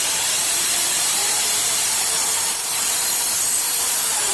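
Corded electric drill running at speed with a wood bit boring through particle board: a steady, loud, hissing noise, with a faint high whistle that starts to fall near the end.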